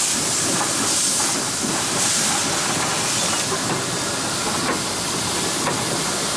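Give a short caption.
Steam locomotive heard from its cab: a steady hiss of steam over the noise of the running engine.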